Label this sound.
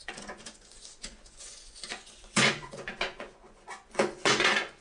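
plastic film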